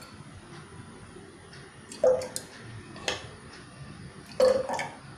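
Metal spoon clinking against a glass jar as thick kudampuli paste is spooned in. There are a few separate clinks, the loudest near the end.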